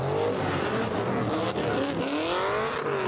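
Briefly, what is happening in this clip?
Pickup truck doing a burnout: its engine revving up and down over and over while the spinning rear tyres screech.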